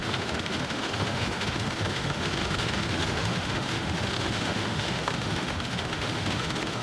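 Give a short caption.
Heavy wind-driven rain from a supercell's downpour pelting a vehicle, a dense, steady patter and hiss that stays even throughout.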